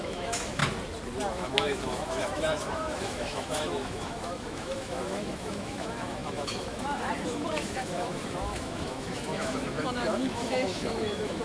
Av. de Saxe, Paris, France - Passing through the market rue de Saxe, Paris
Walking through the market, rue de Saxe, Paris, Saturday morning